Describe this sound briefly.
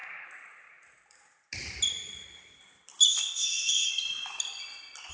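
Table tennis ball being hit back and forth in a fast rally: a quick series of sharp clicks off the bats and table, each with a short high ring.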